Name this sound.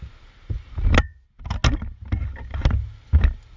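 knocking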